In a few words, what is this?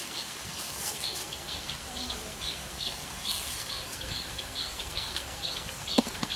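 chirping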